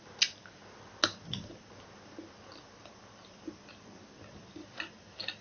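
Scattered short clicks and ticks from eating a chocolate orange segment close to the microphone: mouth smacks and finger handling. Two louder clicks come in the first second and a half, and a few softer ones come about five seconds in.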